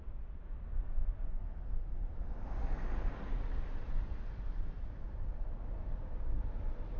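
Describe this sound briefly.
Jet aircraft engine noise with a low rumble.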